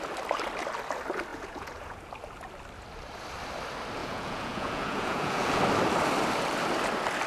La Tranche-sur-Mer, France - The sea
Recording of the sea at La-Tranche-Sur-Mer beach, walking during 2,5 kilometers going east. As the beach is a curve, there's variation. It's low tide, the sea is very quiet. Some children are playing in the water. Also, there's very very much wind, as often at the sea. Recording is altered but I think it's important as the sea feeling is also the iodized wind.
May 2018